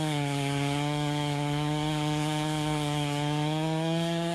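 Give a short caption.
Stihl chainsaw running steadily.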